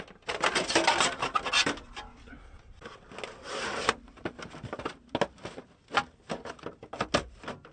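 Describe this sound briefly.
Irregular rubbing, scraping and light knocks of objects being handled close by.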